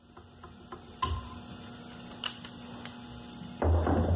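Light clicks and taps of hand tools being handled. About four seconds in there is a clunk and clatter as a cordless drill-driver is set down on a wooden workbench among wrenches. A faint steady hum runs under it.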